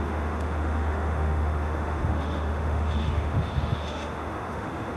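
Steady low rumble of a distant CSX double-stack intermodal freight train rolling by, with a few groups of short, high bird calls over it in the middle.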